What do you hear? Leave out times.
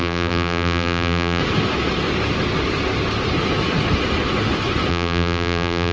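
Steady engine rumble heard from afar, under a constant rush of wind on the microphone.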